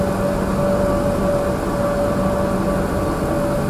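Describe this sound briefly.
Automatic train-wash machinery running: rotating brushes scrubbing the train's body, heard as a steady rushing noise with a constant mechanical whine and a low hum.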